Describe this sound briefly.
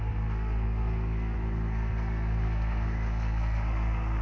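Hi-rail dump truck's engine running steadily as it works along the track with its bed raised, dumping ballast.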